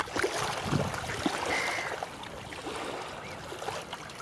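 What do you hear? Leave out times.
Gusty wind buffeting the microphone over choppy lake water lapping, swelling and easing in gusts.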